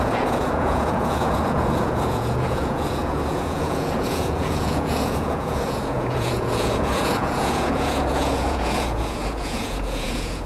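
Hand pole sander rubbing over patched plaster on a ceiling beam in quick back-and-forth strokes, smoothing filled nail holes and damage.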